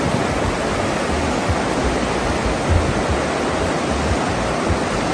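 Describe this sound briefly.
Fast glacial river running over rocks in rapids: a steady rushing of white water.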